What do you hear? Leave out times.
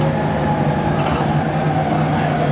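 JR Kyushu 817 series EMU heard from inside the car: its Hitachi IGBT-VVVF inverter and traction motors whine, falling slowly in pitch as the train slows, over a steady low running rumble.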